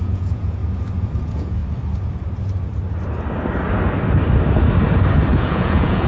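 A low, steady rumble, then about three seconds in an abrupt change to the louder jet engine noise of a Boeing KC-46A tanker on approach, a rushing roar with uneven low surges.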